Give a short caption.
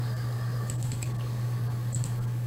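A few faint, separate computer mouse clicks over a low steady hum; otherwise near silence.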